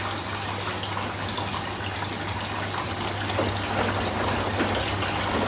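Bosch Series 8 washing machine running its wash very quietly: faint splashing of water and clothes tumbling in the drum, over a low steady hum.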